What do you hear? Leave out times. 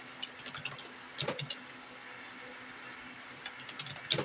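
Typing on a computer keyboard: faint, irregular keystrokes in short runs.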